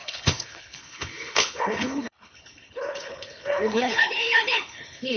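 A dog whining and yipping in short, rising-and-falling calls, with a few sharp handling knocks before them.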